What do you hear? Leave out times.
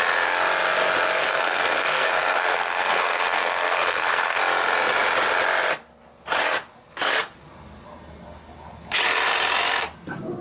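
Makita DJR188 brushless cordless reciprocating saw cutting through a log.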